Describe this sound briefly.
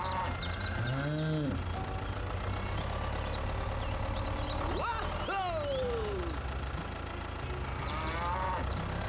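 Cattle mooing several times.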